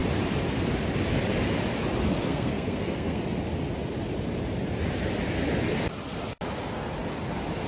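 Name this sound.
ocean waves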